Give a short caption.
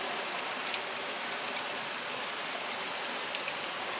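Steady rushing of water flowing through fish-hatchery incubation trays.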